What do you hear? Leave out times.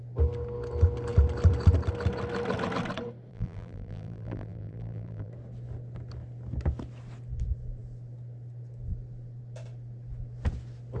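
Brother PQ1500SL sewing machine stitching during free-motion quilting. It runs in four bursts with short stops between.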